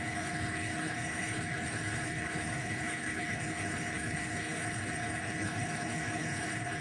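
Steady electrical hum and buzz, several constant tones held without change over a low background rumble.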